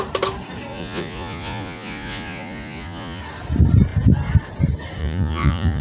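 Plastic containers handled on a table: a few light clicks just after the start, then a cluster of dull low thumps about four seconds in and a few more near the end as a container is set down.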